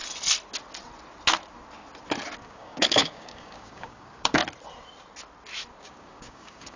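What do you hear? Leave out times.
Irregular sharp metallic clicks and clacks, some ringing briefly, from handling an antique cast-iron Singer sewing machine head and a steel tape measure.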